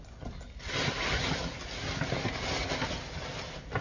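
Tissue paper rustling as it is handled, with a few light taps.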